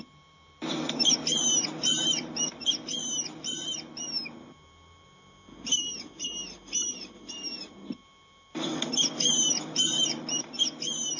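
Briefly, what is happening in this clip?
Rats or mice squeaking.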